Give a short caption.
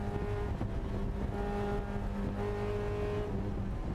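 Spec Miata race car's four-cylinder engine heard from inside the cockpit under racing load.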